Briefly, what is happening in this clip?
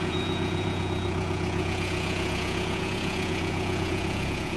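Small tractor's diesel engine running steadily at idle.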